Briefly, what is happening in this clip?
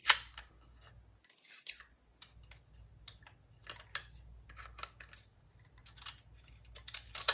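Irregular small clicks and taps of an Aiwa HS-PL777 cassette walkman's plastic and metal casing being handled and pressed together by hand.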